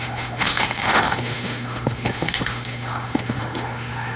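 Short rustling, crinkly bursts and a few light clicks of kitchen handling while dry sugar is measured out with a measuring cup, over a steady low hum.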